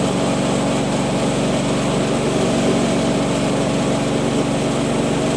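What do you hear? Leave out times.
Woodland Mills HM126 portable bandsaw mill running steadily under load, its engine driving the blade through a black walnut round.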